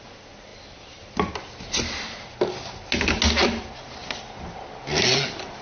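Wooden rigid heddle loom being worked: after a quiet start, a handful of light wooden knocks and clacks as the heddle is shifted and the weft beaten lightly into place, then a rubbing swish of the shuttle and yarn drawn through the warp.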